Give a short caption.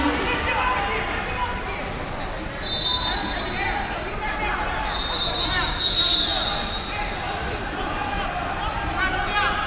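Wrestling-hall din of voices and shouting coaches, with several short shrill whistle blasts from referees.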